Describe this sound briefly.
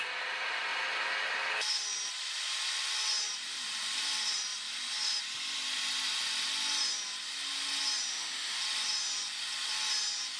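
Angle grinder cutting notches into the steel spine of a knife blade, its pitch dipping again and again as the disc bites into the metal.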